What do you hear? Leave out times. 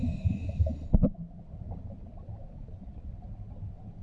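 Scuba diver breathing through a regulator underwater: each exhaled breath comes out as a rumbling gush of bubbles.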